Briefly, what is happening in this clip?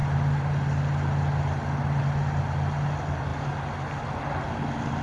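Steady low motor hum with a constant pitch and no break.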